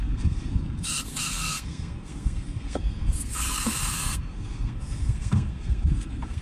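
Two short hissing bursts, the second louder, over a low rumble, with a few light knocks and one sharper knock near the end.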